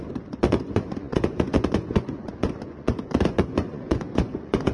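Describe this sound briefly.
Vortex Folly, a 1.4G consumer firework cake three-pack of 105 shots, firing continuously.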